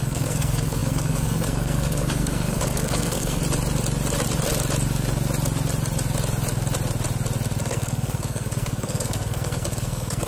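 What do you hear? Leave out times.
A small engine running steadily, a low even hum, with faint outdoor background noise and occasional light clicks.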